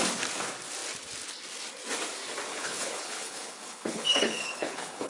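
Footsteps of a person walking in trainers, with the rustle and handling noise of a handheld camera carried along. A brief high squeak comes near the end.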